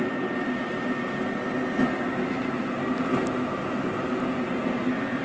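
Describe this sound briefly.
Used gas furnace converted to propane running on a test fire with its burners lit, giving a steady whir and rush with a thin, steady high whine.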